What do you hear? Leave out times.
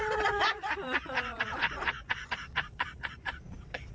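People laughing and snickering in two long bouts, with rapid breathy laugh pulses.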